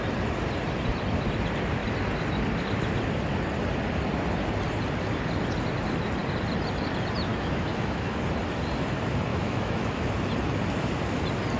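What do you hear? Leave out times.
Steady outdoor ambience: an even rushing noise with a few faint, high bird chirps now and then.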